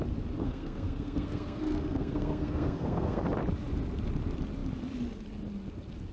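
Wind buffeting the microphone of an action camera riding along on a bicycle, a dense low rumble that swells briefly about two and a half seconds in. Under it runs a faint steady hum that drops a little in pitch about four and a half seconds in.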